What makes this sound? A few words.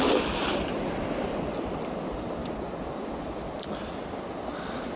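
cast net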